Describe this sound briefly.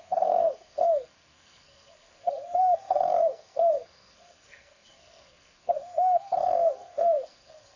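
Spotted dove (tekukur) cooing.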